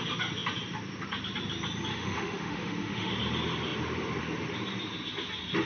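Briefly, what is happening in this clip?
JCB backhoe loader's diesel engine running under load, its pitch rising and falling in several rev-ups and let-offs as the machine drives and works.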